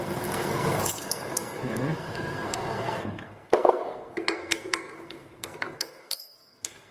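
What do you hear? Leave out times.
Machine spindle running, drilling a hole through an aluminium plate: a steady whine with a couple of held tones.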